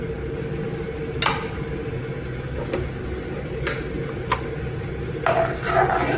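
A spoon stirring and scraping thick white sauce in a metal pan near the end, after a few sharp isolated ticks over a steady hum.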